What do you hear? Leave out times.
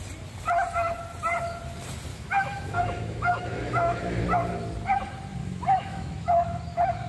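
Hunting beagle giving tongue.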